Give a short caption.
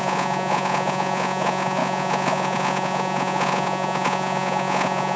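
Electric air compressor running steadily with a constant droning hum.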